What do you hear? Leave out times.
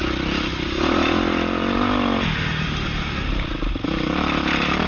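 Dirt bike engine revving up and falling back again and again as the rider works the throttle along a rough trail, with several sharp knocks and clatters from the bike as it hits bumps.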